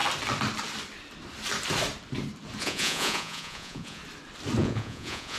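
Cardboard box and its packing being handled and pulled open: irregular rustling and scraping, with a single louder thump near the five-second mark.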